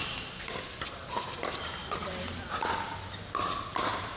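Pickleball rally: about six sharp pops of composite paddles striking a hollow plastic pickleball, coming faster toward the end as the players trade quick volleys at the net.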